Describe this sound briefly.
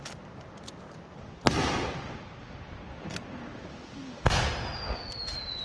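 Aerial firework shells bursting.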